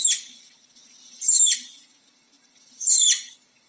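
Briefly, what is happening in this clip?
Flying squirrel calling.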